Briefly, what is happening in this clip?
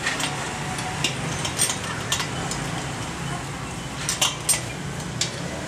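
Spanner clinking against a nut and washer as a rubber foot is bolted to the steel bracket of an air compressor tank, many short metallic clicks over a steady low rumble.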